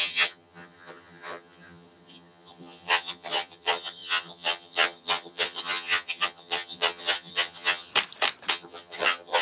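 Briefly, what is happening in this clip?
A person eating close to the microphone: a dense, irregular run of crunching, clicking and wet mouth sounds.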